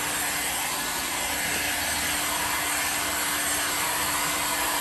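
Handheld heat gun blowing steadily with a constant hum, drying freshly applied coloured stain on wood panels.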